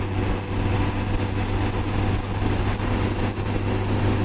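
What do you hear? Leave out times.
Kawasaki Concours 14's inline-four engine running as the bike rides, with steady road and wind noise, picked up by a microphone in the console.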